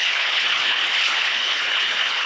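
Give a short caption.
Rushing airflow over a camera mounted on the tail of a Van's RV-7A light aircraft in flight.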